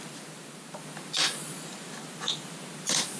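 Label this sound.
bar clamp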